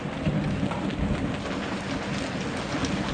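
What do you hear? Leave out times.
Heavy rain and hail pouring onto a flooded paved alley: a dense, steady hiss dotted with sharp ticks of hailstones striking, over an uneven low rumble.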